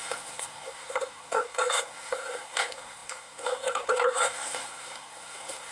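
Irregular clicks and light metallic clinks of tools and parts being handled on an old McCulloch 250 chainsaw, thickest in the middle, some with a brief ringing tone.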